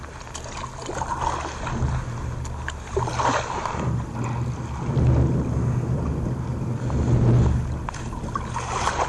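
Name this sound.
wind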